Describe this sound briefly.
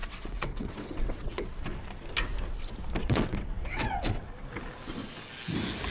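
BMX bikes rolling and scuffing over concrete skatepark surfaces and ramps, with many sharp knocks and clatters from the bikes, and a few short tyre squeaks.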